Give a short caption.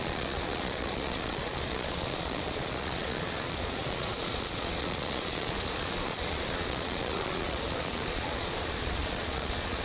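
Shielded metal arc (stick) welding on a carbon steel pipe joint. Over a steady background hiss.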